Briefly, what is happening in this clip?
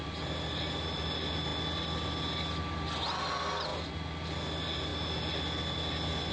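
Solar cell printer running: a steady low hum.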